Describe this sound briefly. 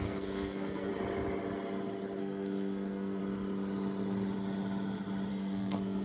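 Quad City Challenger amphibious ultralight's engine and propeller opening up to full power for takeoff.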